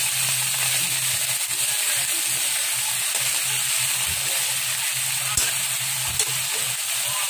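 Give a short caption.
Chicken necks sizzling in a metal wok with onion and garlic, stirred now and then with a spatula, with a few sharp knocks of the spatula against the wok.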